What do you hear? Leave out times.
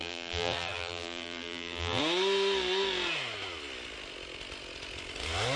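Chainsaw cutting wood: it sits at idle between cuts and revs up repeatedly. There are a few short blips.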